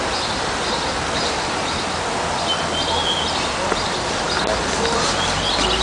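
Birds chirping over a steady hiss of outdoor background noise, with one longer whistled note about two and a half seconds in and a short click a couple of seconds later.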